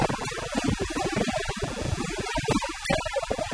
Kolhapur, Motibag Thalim, Kushti
India, Maharashtra, Kolhapur, Kushti, traditional Indian wrestling, In India, wrestling takes place in a clay or dirt pit. The soil is mixed with ghee and other things and is tended to before each practice.
Traditional Indian wrestling isn just a sport - its an ancient subculture where wrestlers live and train together and follow strict rules on everything from what they can eat to what they can do in their spare time. Drinking, smoking and even sex are off limits. The focus is on living a pure life, building strength and honing their wrestling skills.
Wrestlers belong to gyms called akharas, where wrestlers live under strict rules. Wrestlers diets consist of milk, almonds, ghee, eggs and chapattis and each wrestler has a job to do in preparing meals. The sport is on the decline, but there are still many akharas left and some dedicated people who are working to keep this ancient part of Indian culture alive.